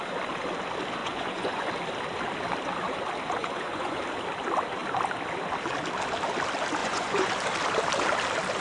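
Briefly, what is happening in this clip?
Forest stream running full with monsoon rainwater, a steady, fairly loud rush of water over rocks.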